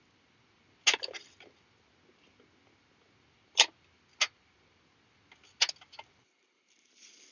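Metal kebab skewers and a metal pizza pan clinking on a campfire grate as food is set out: four sharp clinks spread over several seconds, then a soft rustle near the end.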